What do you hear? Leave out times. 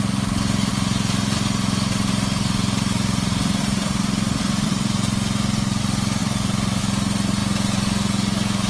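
Wheel Horse garden tractor's engine running steadily under load, pulling a single-furrow plough through garden soil.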